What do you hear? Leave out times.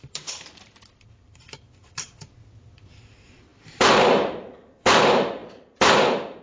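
Pistol shots fired one at a time, about nine, each with a ringing echo.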